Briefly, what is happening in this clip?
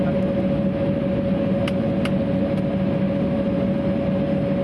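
Cabin noise inside an Embraer 195 holding on the ground with its General Electric CF34-10E turbofans idling: a steady drone with a constant whine running through it.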